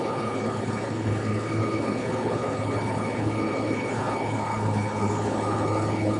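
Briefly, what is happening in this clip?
Kirby Heritage II Legend upright vacuum cleaner running steadily, with a constant motor hum and whine.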